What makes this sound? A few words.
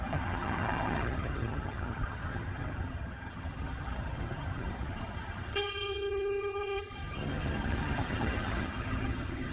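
car horn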